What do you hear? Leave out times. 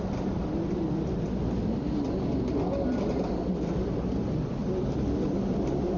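MTR Light Rail car rolling round a curve and passing close by.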